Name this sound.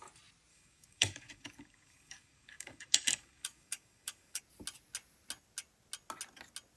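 miniature pieces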